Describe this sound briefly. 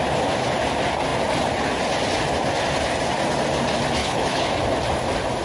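Heavy rain pouring steadily onto a corrugated metal porch roof.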